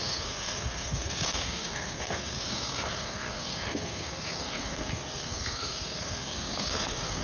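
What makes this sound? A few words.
insects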